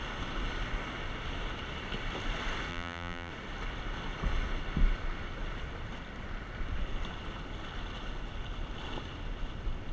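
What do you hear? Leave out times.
Whitewater rapids rushing and splashing against a kayak as it runs through them. The noise of the water is steady.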